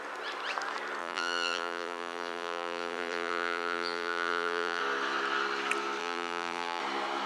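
Steady low hum of a distant engine running at an even speed, growing a little louder toward the end, with a short bird call about one and a half seconds in.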